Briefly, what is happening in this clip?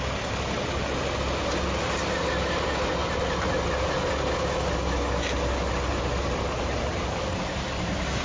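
Caterpillar hydraulic excavator's diesel engine running under load as it digs soil and swings to load a dump truck, with a whine that comes and goes over the steady engine hum. Four sharp knocks come spread through it.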